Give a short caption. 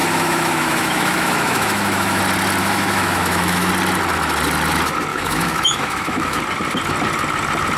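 Oliver 2255 tractor's Caterpillar 3208 V8 diesel running hard under load, pulling a weight sled. Its pitch climbs.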